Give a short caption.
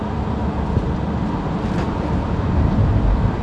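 Arc welder crackling and hissing while tack-welding a steel frame.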